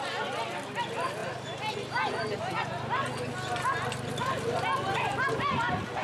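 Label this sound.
voices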